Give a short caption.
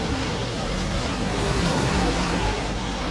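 City road traffic.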